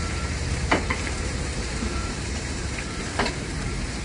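Coconut milk and sautéed aromatics with shrimp paste sizzling steadily in a nonstick wok. A metal spoon clicks against the pan a few times, about half a second in, past halfway and near the end.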